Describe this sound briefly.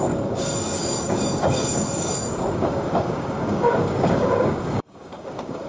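Queensland Rail 2000 class rail motor running through tight curves, its wheels squealing high against the rails over the steady rumble and clicking of wheels on track.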